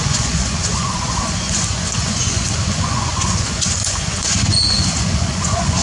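Footsteps crunching and crackling on dry leaf litter over a steady low rumble, with a few sharper snaps about three and a half to four and a half seconds in.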